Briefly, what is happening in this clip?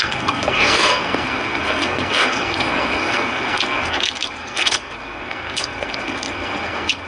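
Close-up eating sounds: chewing and lip-smacking on shrimp and noodles, many short, sharp, irregular clicks, over a faint steady high hum.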